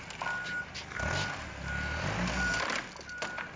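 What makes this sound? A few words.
forklift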